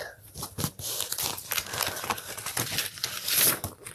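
Paper cover artwork of a DVD case crinkling and rustling in irregular crackles as it is handled and pulled about, the sounds growing louder toward the end.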